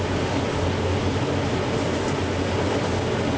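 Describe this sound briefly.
A steady low mechanical hum and rumble.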